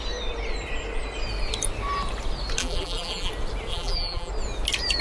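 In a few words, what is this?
bird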